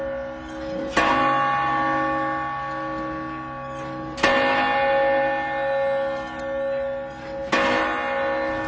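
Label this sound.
tower bell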